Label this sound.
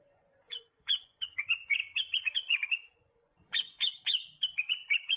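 bulbul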